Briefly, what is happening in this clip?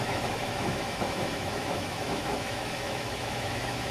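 Samsung WD136 direct-drive front-loading washer-dryer in its wash phase, the drum turning wet laundry in water.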